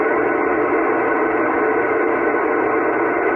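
Kenwood all-mode receiver putting out steady static hiss on the ISS downlink, the narrow, muffled rush of a radio with no intelligible voice coming through.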